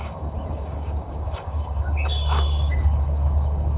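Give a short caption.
Outdoor ambience: a steady low rumble, with birds chirping.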